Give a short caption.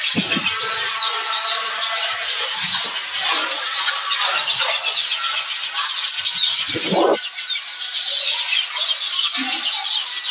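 Continuous high chirping of many birds.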